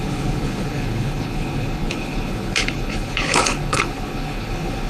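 A cluster of sharp clicks and light knocks, about three to four seconds in, as an opened iPhone 6 Plus body and its display assembly are handled and set down on a silicone repair mat, over a steady low fan hum.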